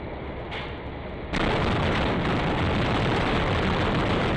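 Loud, steady driving noise from a vehicle at highway speed, a dense road and engine rumble heard through a dash camera. A little over a second in, it gets louder and brighter.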